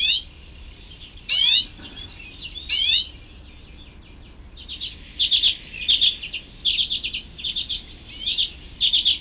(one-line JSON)
{"title": "Cleveland Way, Filey, UK - sounds at a mist net ...", "date": "2019-10-15 10:30:00", "description": "sounds at a mist net ... a bird ringing site ... a recording of a recording of a tape loop used to attract birds to the area ... parabolic ... background noise ... conversations from a dog owner ... plus the mating call of a reversing vehicle ...", "latitude": "54.22", "longitude": "-0.28", "altitude": "46", "timezone": "Europe/London"}